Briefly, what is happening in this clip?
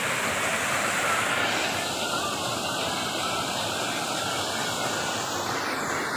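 Rocky jungle stream rushing over boulders in small cascades, a steady rushing hiss of white water.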